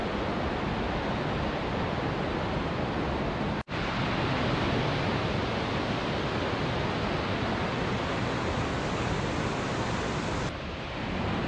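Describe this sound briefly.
Rushing white water of the Soča river pouring through a narrow rock gorge, a steady hiss of water. Its loudness jumps up or down suddenly several times.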